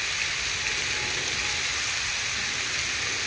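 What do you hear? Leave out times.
Lamb chops sizzling on a hot flat stone slab over a wood fire: a steady, loud frying hiss.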